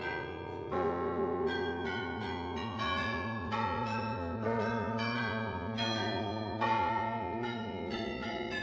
The bells are rigning every 14min with different sounds.
Brugge, Belgium, 8 October 2016